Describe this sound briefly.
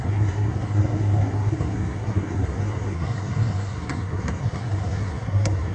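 Salted lake prawns grilling on a gas stove: a steady low rumble from the burner.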